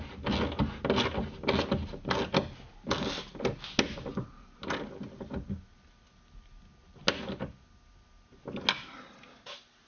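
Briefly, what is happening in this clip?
Socket ratchet tightening the nut on a rear hatch-glass hinge.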